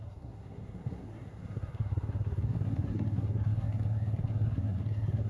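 Small engine of a two-wheeler running as it rides along, a steady pulsing drone that grows louder about two seconds in.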